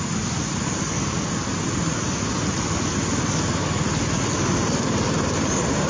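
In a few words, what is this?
traffic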